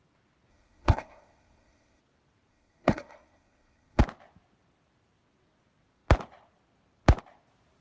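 Five pistol shots fired at an unhurried pace, one to two seconds apart, each followed by a short echo.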